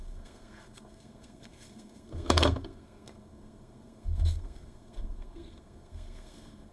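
Small craft items being set down and handled on a tabletop: a short clatter about two and a half seconds in, then a dull thump under two seconds later, with a few light taps and clicks.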